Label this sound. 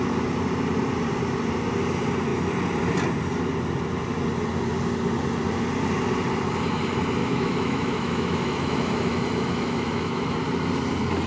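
excavator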